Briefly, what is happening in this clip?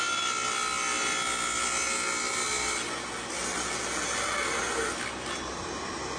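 Wet tile saw's diamond blade cutting through metal Schluter L-trim.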